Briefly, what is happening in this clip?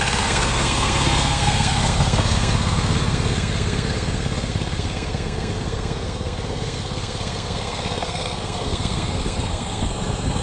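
Power tiller's single-cylinder diesel engine chugging steadily under load as its rotavator churns through wet paddy mud.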